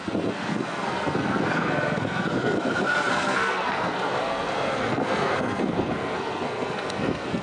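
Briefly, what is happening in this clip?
Street traffic: the steady rumble of passing vehicles.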